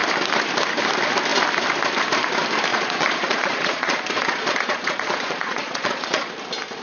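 Audience applauding, a dense run of many hands clapping that dies away near the end.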